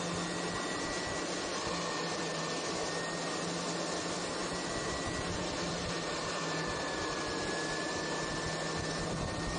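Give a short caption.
Homemade jet engine on a test run: loud rushing air with a high, steady turbine whine and a low hum.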